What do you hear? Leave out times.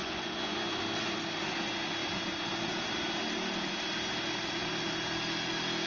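Electric pressure washer running: a steady motor and pump hum under the hiss of the high-pressure jet of water hitting a plastic toy wagon.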